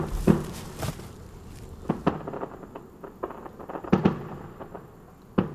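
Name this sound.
thumps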